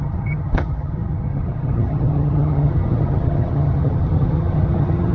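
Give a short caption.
2021 Subaru Crosstrek's 2.5-litre boxer four-cylinder under full-throttle acceleration, heard inside the cabin: the CVT holds the engine at a steady drone while speed climbs.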